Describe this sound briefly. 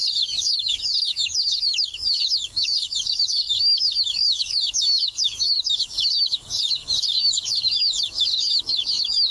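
A brood of days-old chicks peeping without pause, many high-pitched chirps overlapping at once.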